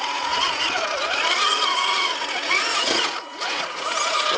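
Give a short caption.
Electric motor and geared drivetrain of a 1/8-scale Traction Hobby Founder 2 RC crawler whining as it crawls over rocks, the pitch rising and falling with the throttle.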